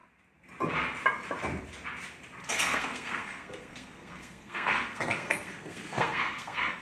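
Masonry work on a concrete-block wall: irregular scrapes and sharp clicks in bursts every second or two, starting about half a second in.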